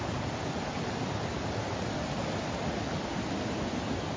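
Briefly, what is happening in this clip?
Fast-flowing mountain stream rushing over rocks and boulders: a steady, unbroken wash of white-water noise.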